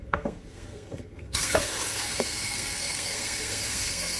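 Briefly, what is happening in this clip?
Carpet pre-spray sprayer hissing steadily as cleaning pre-treatment is misted onto the carpet to break down the dirt.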